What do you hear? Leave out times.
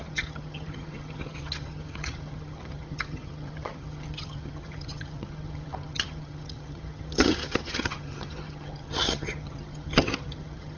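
Close-miked eating sounds.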